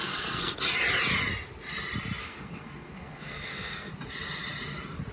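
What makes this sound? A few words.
breathing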